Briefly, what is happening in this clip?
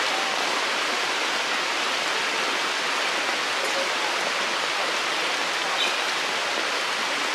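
Steady, even outdoor hiss.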